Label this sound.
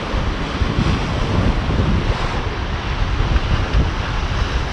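ocean surf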